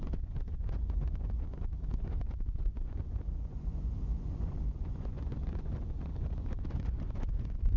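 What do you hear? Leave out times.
Aviat Husky A-1C's piston engine and propeller in flight, a steady drone heard inside the cockpit, mixed with wind noise on the microphone.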